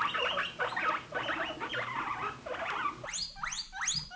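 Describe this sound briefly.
Several guinea pigs wheeking.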